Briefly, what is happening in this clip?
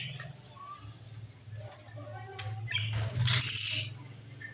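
Budgerigars chirping and calling.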